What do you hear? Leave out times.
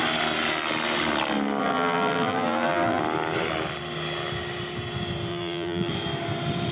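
Radio-controlled helicopter flying inverted hurricanes. Its rotor buzz and a steady high whine sweep up and down in pitch and loudness as it circles past.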